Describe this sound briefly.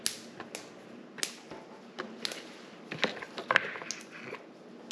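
Fresh rattlesnake green beans being snapped by hand, the stem ends broken off.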